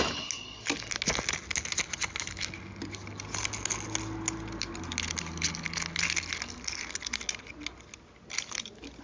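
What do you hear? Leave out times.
Small die-cast toy cars clattering and clinking against one another and the sides of a clear plastic storage bin as a hand rummages through them, in irregular clicks with a few louder bursts of rattling.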